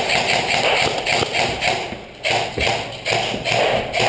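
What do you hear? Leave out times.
Footsteps on a stone staircase.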